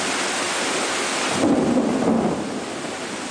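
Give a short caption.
Heavy rain pouring down steadily during a thunderstorm.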